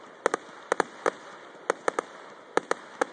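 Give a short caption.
Fireworks display.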